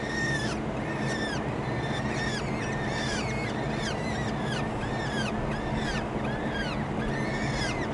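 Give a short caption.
Downy peregrine falcon chicks begging while being fed.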